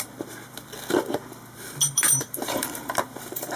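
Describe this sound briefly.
Plastic parcel packaging and bubble wrap being handled and opened by hand: a few sharp clicks and taps.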